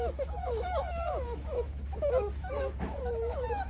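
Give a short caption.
A litter of eight-week-old American bully puppies whining and yelping together.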